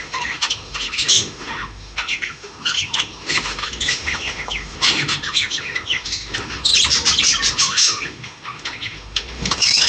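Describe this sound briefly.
Budgerigars chirping and chattering in short bursts, with wing flaps as birds move on and off the feeding dish.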